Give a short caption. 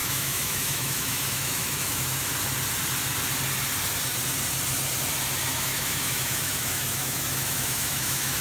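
Dry ice blaster nozzle jetting pellets on compressed air: a continuous hiss over a steady low engine hum.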